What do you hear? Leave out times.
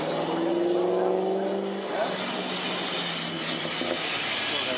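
1908 GWR steam rail motor No. 93 pulling away.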